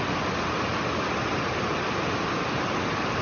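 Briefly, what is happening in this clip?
Rows of water jet looms weaving at high speed together, a loud, steady, dense machine clatter with no letup.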